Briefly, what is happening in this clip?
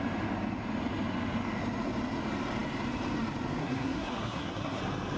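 PZL Mi-2 military helicopter flying past, its rotor and twin turbine engines making a steady, continuous noise.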